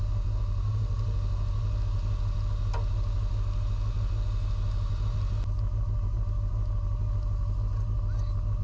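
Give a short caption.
Side-by-side UTV engine running steadily at idle, heard close up from inside its cab as a constant low rumble.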